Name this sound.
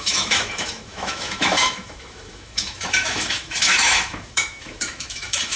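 rummaging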